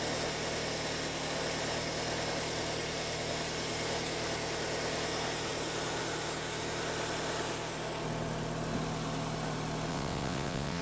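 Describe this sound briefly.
A 2006 Nissan Altima's 2.5-litre four-cylinder engine idling steadily, in good running order.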